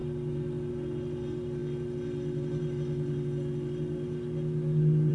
Greentree Substation, St. Louis, Missouri, USA - Greentree Substation
Recording of electric substation at end of Greentree Park. Also hum of overhead power lines and passing planes.